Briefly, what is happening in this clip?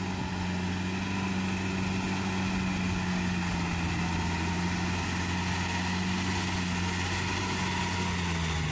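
Small diesel farm tractor running steadily while driving a rear rotary tiller through a flooded rice paddy.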